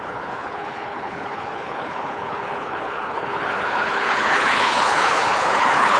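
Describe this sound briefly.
General Electric CF34 turbofan engines of a taxiing Embraer 190 jet airliner.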